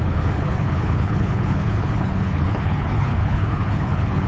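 Steady low rumble of a running engine, with faint voices behind it.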